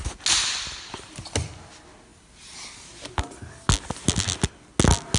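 Handling noise of a phone being moved and set down: a rustle, then a run of sharp knocks and clicks, the loudest a few near the end.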